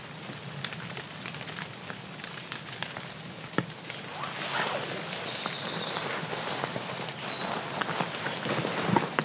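Rain falling on the tree canopy and the lough: a steady patter with scattered sharp drips, getting louder about halfway through. A bird sings high trills over it in the second half.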